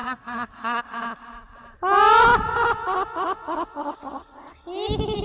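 A human voice in a rapid, quavering string of short cries, about four to five a second, like a bleating cackle or wail. About one and a half seconds in it breaks into a loud rising shriek, and a second long cry follows near the end.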